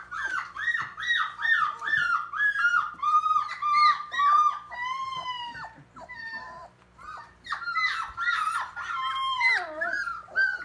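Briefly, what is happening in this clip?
Smooth collie puppies whimpering and squealing in rapid runs of short, high-pitched cries.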